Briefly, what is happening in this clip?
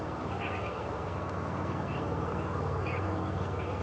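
Small birds chirping in short, quick calls again and again, over a steady faint low rumble of outdoor background noise.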